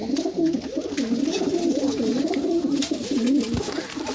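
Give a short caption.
A flock of domestic pigeons cooing, many overlapping wavering coos with no break, with a few faint sharp clicks among them.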